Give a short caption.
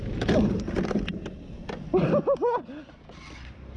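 A car engine drones steadily at high revs, heard from inside the cabin.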